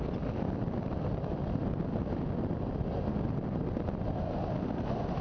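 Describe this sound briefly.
Steady rush of airflow buffeting the microphone of a camera riding on an RC sailplane in gliding flight, with no motor tone heard.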